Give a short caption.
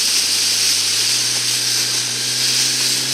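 Steady rushing hiss of wind on the microphone and water spray from boats moving fast.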